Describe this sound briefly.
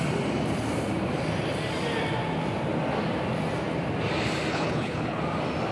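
A Pakistan Railways diesel train standing at the platform with its engine running: a steady hum under the noise of a busy station.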